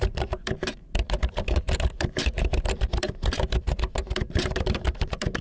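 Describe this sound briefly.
Fast typing on a mechanical keyboard with Cherry MX Black linear switches.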